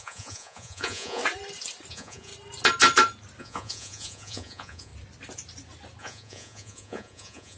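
Hands squishing quail eggs around in a bowl of wet batter, with small wet clicks and ticks. About three seconds in there is a brief loud call-like burst, the loudest sound here.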